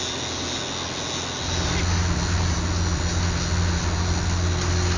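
A catamaran's diesel engine running with a steady low hum under way, getting louder about two seconds in.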